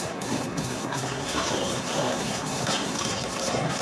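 Wire whisk beating wheat-flour cake batter in a stainless steel bowl: a steady, rapid scraping and clicking of the wires against the metal.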